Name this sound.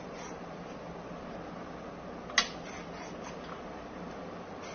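vegetable peeler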